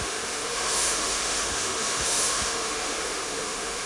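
Handheld electric hair dryer running steadily, blowing on hair, its airy hiss swelling twice as it is moved around the head.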